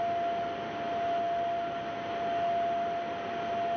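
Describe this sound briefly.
Steady drone of aircraft engines heard from inside an airplane in flight, with a constant high-pitched tone over a low hum.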